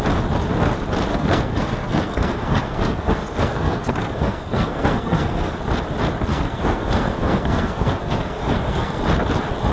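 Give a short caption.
Wind buffeting the microphone of a camera on a moving road bicycle: a loud, steady low rumble with tyre and road noise and small knocks from the bike running through it.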